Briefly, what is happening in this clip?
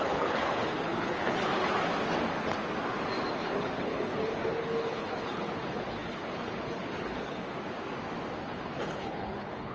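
Steady city street noise of passing traffic and wind on an action camera's microphone.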